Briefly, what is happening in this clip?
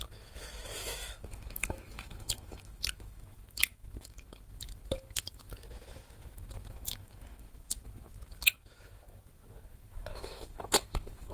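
Close-miked eating: a man chewing bakso aci (chewy tapioca meatballs) and instant noodles in spicy soup.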